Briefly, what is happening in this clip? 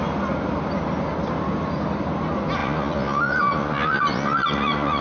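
Many birds giving short calls over and over in an ongoing chorus, over a low steady hum.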